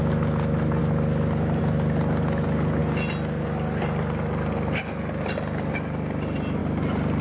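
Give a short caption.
A steady low mechanical hum with light clicks and taps scattered over it.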